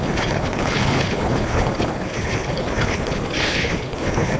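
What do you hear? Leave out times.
Loud, steady rumbling and rattling of a dog-drawn dryland rig rolling fast over rough grass, with wind buffeting the microphone.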